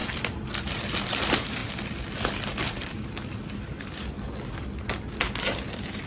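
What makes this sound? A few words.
plastic wrap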